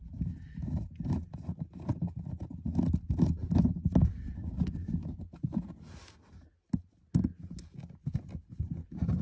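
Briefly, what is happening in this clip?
Close handling noise from a plastic N-scale trolley model being unscrewed with a precision screwdriver: a dense run of rubbing, scraping and small clicks of the driver and fingers on the body.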